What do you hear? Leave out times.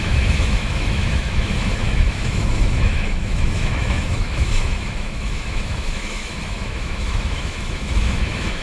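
Wind buffeting the microphone in a heavy, uneven low rumble that dips and swells, over a steady hiss of water.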